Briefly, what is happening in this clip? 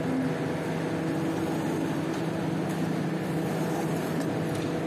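Steady hum of an electric carpet-washing machine, under the wet swish of a long-handled brush scrubbing a foam-soaked rug.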